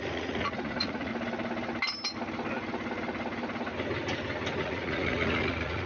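New Holland tractor's diesel engine catching as it is started, then idling with a steady clatter. Its low drone grows louder about three and a half seconds in.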